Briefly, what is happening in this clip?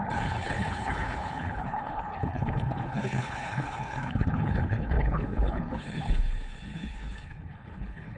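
Scuba breathing heard underwater.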